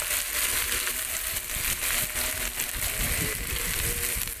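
Sliced onions frying in hot oil in a pot over a wood fire: a steady sizzle with many small spits and crackles as they are stirred with a spatula.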